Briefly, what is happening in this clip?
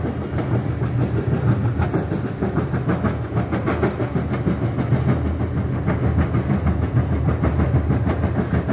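Excavator crusher bucket grinding stone, a fast continuous rattling clatter of rock being crushed as gravel pours out, over the Kobelco excavator's diesel engine running under load.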